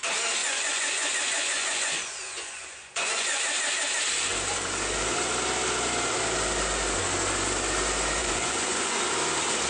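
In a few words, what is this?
car engine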